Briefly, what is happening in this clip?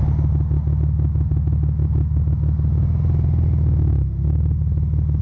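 Audi A4 3.0 Quattro's V6 through a custom exhaust.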